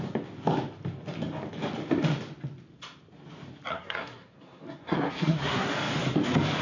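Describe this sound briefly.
Cardboard shipping box being opened: scissors cutting the packing tape and the flaps being handled, with scattered knocks and scrapes.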